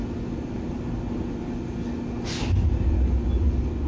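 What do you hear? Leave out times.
Inside a JR 103-series electric train: a steady hum and rumble.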